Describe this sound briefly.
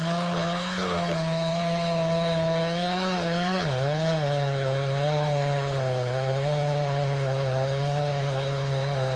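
Two-stroke chainsaw running at full throttle as it cuts into a casuarina trunk, its pitch dipping and recovering as the chain bites.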